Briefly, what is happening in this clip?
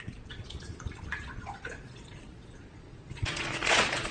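Metal cutlery clicking and clinking against seashells and a plate during a seafood meal, in scattered sharp taps. Later, kitchen handling noises by the stove.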